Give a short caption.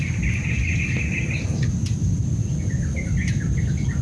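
Rural outdoor ambience.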